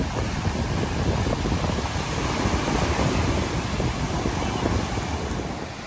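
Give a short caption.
Ocean surf washing on a beach, with wind buffeting the microphone.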